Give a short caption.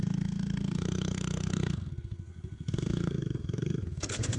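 Dirt bike engine running, heard from the rider's own seat, with the throttle opening and closing.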